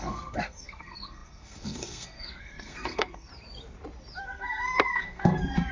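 Poultry and small birds calling: many short high chirps repeat throughout, with chicken clucks among them and a longer held call, like a rooster's crow, about four and a half seconds in.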